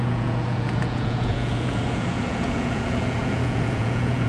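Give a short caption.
Steady low mechanical hum from a nearby motor, running on at an even pitch over a wide rushing noise.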